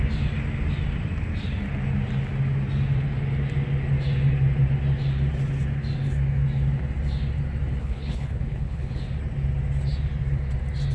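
A steady low engine hum from a running motor. A faint light ticking recurs about twice a second.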